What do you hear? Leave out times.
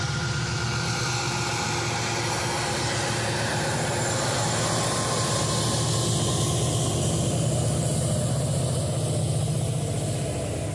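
Diesel freight train with a Union Pacific locomotive leading approaching and passing. The low rumble of the diesel engines grows steadily louder.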